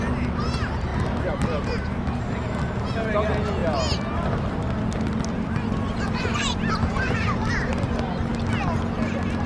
New Taipei City, Taiwan - Evening in the park
Dog, kids, basketball, Traffic Noise, Rode NT4+Zoom H4n